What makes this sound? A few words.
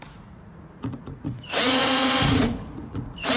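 cordless drill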